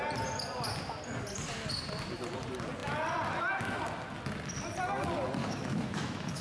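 Basketball being dribbled on a wooden court in a large sports hall, with many short, high-pitched sneaker squeaks on the floor as players run.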